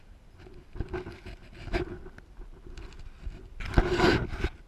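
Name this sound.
rubbing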